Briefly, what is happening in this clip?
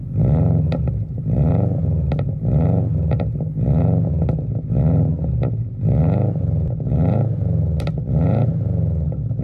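Rebuilt Subaru EJ207 turbo flat-four through a 3-inch Blitz exhaust, heard from behind the tailpipe.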